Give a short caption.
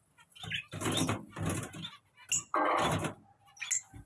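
Aviary cage birds chirping.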